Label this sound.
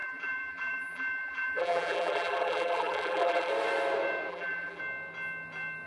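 train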